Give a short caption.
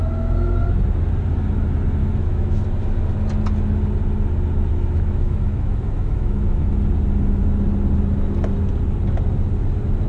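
Diesel engine of an eight-wheel twin-steer front-lift garbage truck heard from inside the cab, running steadily at low road speed, its note rising and falling as the truck moves off and slows.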